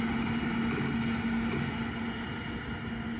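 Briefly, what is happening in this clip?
DB class 101 electric locomotive with Intercity coaches moving away.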